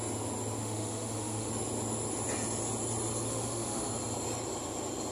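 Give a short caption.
Bus engine running with road rumble, heard from inside the moving bus, with a steady low hum and a thin high-pitched whine over it.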